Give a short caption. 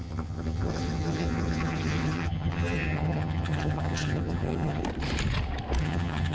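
Electric motorcycle riding over a loose rocky trail: wind buffeting the microphone over a steady rumble, with tyres crunching and the bike rattling on the rocks.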